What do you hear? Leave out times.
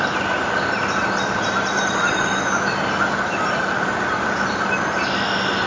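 Steady outdoor background noise with no clear events, and faint high bird chirps a few times.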